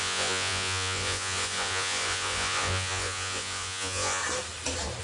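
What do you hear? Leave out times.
Ground spices (turmeric, chilli, cumin and coriander powder) hitting hot oil in a metal kadai: a sudden loud sizzle that slowly dies down while the masala is stirred with a metal spatula.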